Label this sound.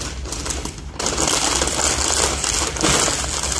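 wrapping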